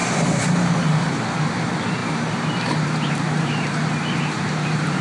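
Outdoor street ambience with a steady low hum at one constant pitch, like a running engine or machine, and a few faint light ticks.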